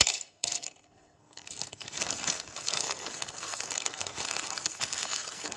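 Newspaper being crumpled and crinkled by hands, a continuous crackly rustle from about two seconds in. It is preceded by a few sharp clicks in the first second.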